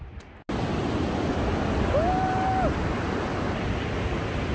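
Lower Yosemite Fall pouring down its cliff: a loud, steady rush of falling water that cuts in suddenly under a second in, with one brief tone about two seconds in.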